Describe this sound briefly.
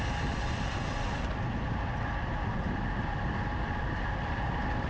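Heavy wind buffeting on the camera microphone of a road bike descending at speed, with a steady faint whine running underneath.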